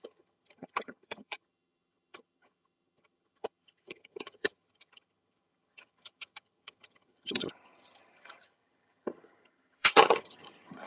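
Small flat-bladed screwdriver prying along the seam of a plastic USB powerbank case: a scatter of sharp plastic clicks and scrapes as the snap-fit clips are worked. About nine and a half seconds in comes a loud snap as the case springs out of the hand and the little plastic clips clip back together.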